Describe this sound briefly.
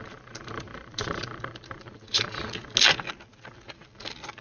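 Cardboard trading cards being flipped through by hand, each card slid off the stack with a short papery swish.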